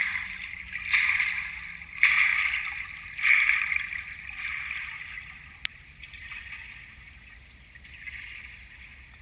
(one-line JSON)
{"title": "River Vltava and traffic, U Ledáren, Praha, Czechia - Underwater recording at the same spot and time", "date": "2022-05-14 15:04:00", "description": "In contrast to the above water recording it is possible to hear the passing canoeist's paddle strokes and the small waves created by the movement.", "latitude": "50.03", "longitude": "14.40", "altitude": "189", "timezone": "Europe/Prague"}